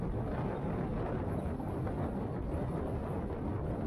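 Steady low rumble of tyre and wind noise from a Kia K3 (Cerato) car driving along a city road.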